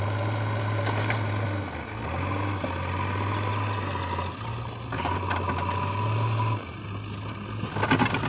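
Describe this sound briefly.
JCB 3DX backhoe loader's diesel engine running as the machine drives over the field, its engine note shifting up and down a few times.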